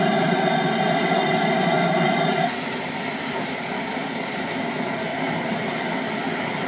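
GWR steam tank locomotive No. 4247 on a turntable, with a steady hiss of escaping steam. A steady whine sounds over the hiss and cuts off about two and a half seconds in, leaving the hiss alone and a little quieter.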